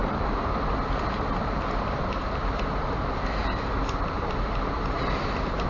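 Steady rushing background noise, with one sharp click just after the start and a few faint light taps as small parts and tools are handled at a television circuit board.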